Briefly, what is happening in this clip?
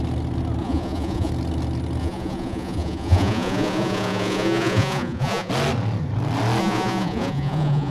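Monster truck engines idling steadily.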